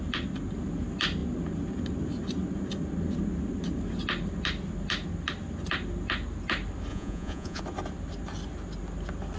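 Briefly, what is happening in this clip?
Light, sharp clicks of fingers against a miniature metal baking pan as dough is pressed into it: three spaced clicks.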